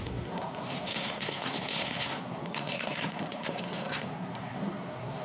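Brass closet bolts clicking and clinking against a metal toilet flange as they are slid into its slots, in two runs of small, quick metallic taps.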